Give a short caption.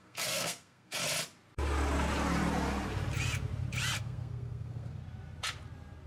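Workshop machinery: after a few short loud bursts, a motor-driven machine starts abruptly and runs with a steady low hum.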